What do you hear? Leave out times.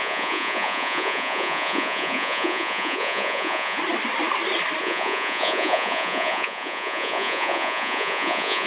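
Steady rush of flowing river water.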